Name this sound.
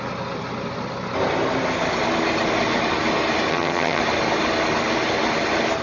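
truck engine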